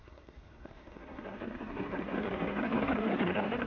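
A machine running with a rapid clatter, fading in and growing steadily louder.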